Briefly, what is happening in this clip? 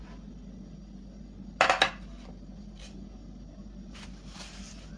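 Kitchenware handling: a soft rustle.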